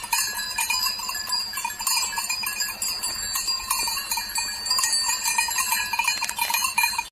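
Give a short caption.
Bells on a herd of grazing goats, clanking and ringing irregularly with many overlapping strikes.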